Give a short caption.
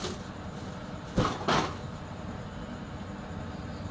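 Used computer motherboards knocking and clattering against each other as they are pushed into a woven plastic sack, with the sack rustling.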